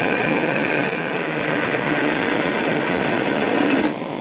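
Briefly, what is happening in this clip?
Small TU150 benchtop CNC lathe running a program: a steady motor whine with machining noise as the tool turns a wooden workpiece.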